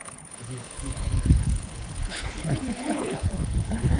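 Outdoor ambience: a low rumble building from about a second in, like wind on the microphone, with faint voices talking in the background.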